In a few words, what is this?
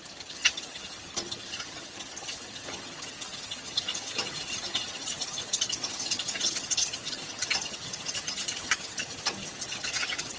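rain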